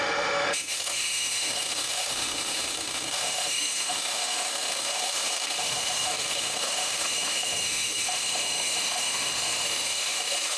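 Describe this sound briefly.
Metal clicks, rattles and rubbing as a steel lead screw is handled, threaded into and turned by hand in a homemade steel vise body.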